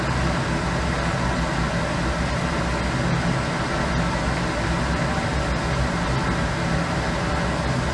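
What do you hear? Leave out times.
Steady machine hum.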